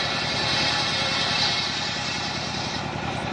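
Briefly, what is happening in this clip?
Engine-driven circular saw blade of a homemade sawmill, with the engine running steadily while the blade rips mahogany boards.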